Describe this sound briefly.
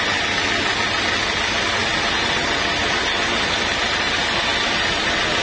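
Band sawmill running, its blade cutting lengthwise through an acacia log: a steady, even machine noise with a high whine.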